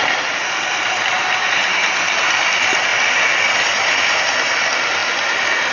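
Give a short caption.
OO/HO gauge model train running on sectional track: the steady whirr of its small electric motor and its wheels running over the rails.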